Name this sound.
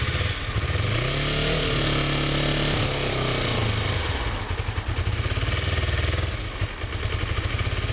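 motorcycle engine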